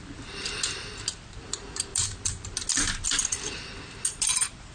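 Small, sharp clicks and rattles of a toy model car's plastic and metal parts as it is taken apart by hand, the white plastic interior being pulled out of the red body, several separate clicks a second or so apart.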